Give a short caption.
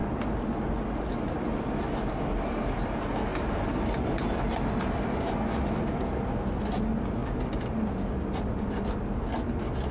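A knife blade shaving thin curls off a stick of wood: repeated scraping strokes with sharp clicks.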